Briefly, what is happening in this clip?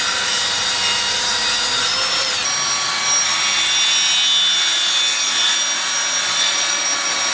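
Cordless plunge track saws, a Metabo and a HiKOKI 36 V, running on a guide rail while bevel-cutting framing timber: a steady motor and blade whine over the rasp of the cut.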